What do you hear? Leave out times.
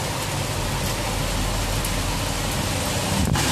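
Steady rain falling on a wet street.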